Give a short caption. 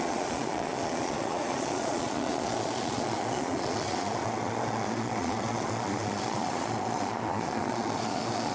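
Inside a carriage of an SMRT C151 metro train running through an underground tunnel: a steady, loud rumble of wheels on rail with a held hum of tones from the running gear.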